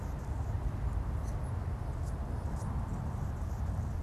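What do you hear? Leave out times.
Outdoor pond-side ambience: a steady low rumble with scattered faint, very high-pitched chirps and ticks above it.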